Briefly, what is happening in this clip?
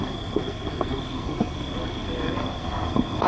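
A steady high-pitched drone of night insects, with a few faint clicks.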